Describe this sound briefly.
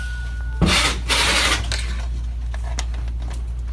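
Hands handling a PS4's plastic and metal parts as the power supply and its cover are lifted out of the console: scattered clicks, knocks and short scraping sounds over a steady low hum.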